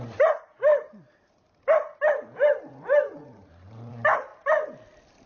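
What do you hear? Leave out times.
Whippets barking: about nine short, high barks in small groups.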